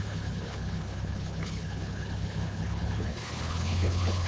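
Steady low drone of a motor vehicle's engine, with a few light clicks. The drone deepens and grows a little louder about two-thirds of the way in.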